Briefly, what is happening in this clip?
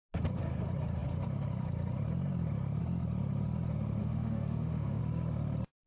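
Motorcycle engine running under way, recorded close from a bike-mounted camera.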